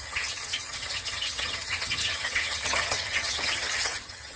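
Freshly added chopped onions sizzling and crackling in hot oil in a pan as they are stirred with a wooden spatula. The sizzle eases a little near the end.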